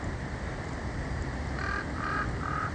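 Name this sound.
bird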